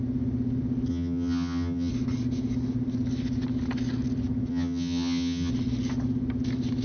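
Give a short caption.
Construction-paper cutouts being handled and pressed down by hand as they are glued on: scattered soft rustles and rubs with a few sharp little clicks, over a steady low hum.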